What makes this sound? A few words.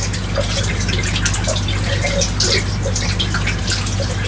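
tap water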